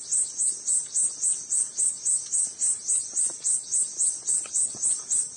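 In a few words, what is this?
insect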